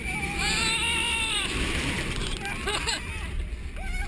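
Roller coaster riders screaming: one long scream over the first couple of seconds, then shorter yelps near the end, over a steady low rush of wind and the train running on the track.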